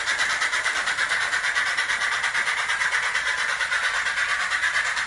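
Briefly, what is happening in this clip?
Model BR 18 steam locomotive and its passenger train running on the layout track.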